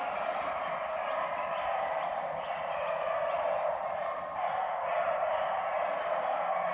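A pack of beagles baying in chorus while running a rabbit, a steady mass of overlapping howls, with a bird's short high chirps breaking in about five times.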